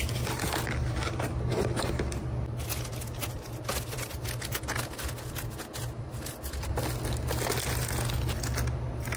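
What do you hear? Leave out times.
Plastic storage tubs being handled and opened, and small plastic parts bags rustling and crinkling in a run of clicks and rustles.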